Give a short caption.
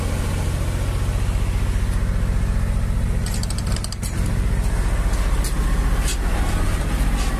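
Zetor 5011 tractor's three-cylinder diesel engine running steadily under load while pulling a two-furrow plough, heard from inside the cab, with a few light clicks.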